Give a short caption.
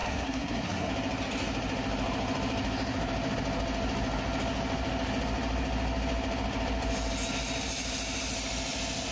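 Handheld fiber laser welder in cutting mode cutting 3 mm stainless steel plate with compressed-air assist gas.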